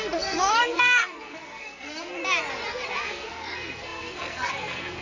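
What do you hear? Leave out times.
Many children's voices talking and calling out at once, overlapping, with an adult voice among them.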